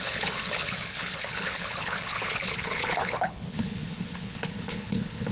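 Water pouring from a metal pot into an aluminium karahi, splashing and filling the pan for about three and a half seconds before it stops. A few light knocks follow.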